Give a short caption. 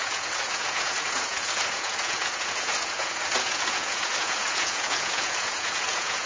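Steady rain falling on a wet stone-tiled floor: an even hiss of drops on the paving, with a few louder single drop ticks here and there.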